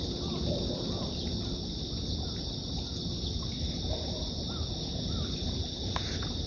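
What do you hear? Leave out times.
Stand-up paddle strokes in calm water.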